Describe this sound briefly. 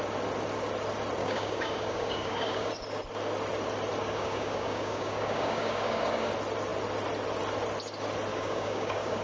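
Borewell drilling rig running steadily: an even mechanical noise over a constant low hum.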